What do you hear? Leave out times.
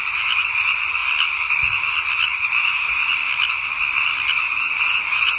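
Dense, steady chorus of many frogs calling together, an unbroken night-time frog chorus.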